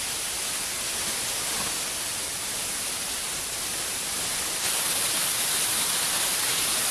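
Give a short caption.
Steady, even hiss of background noise.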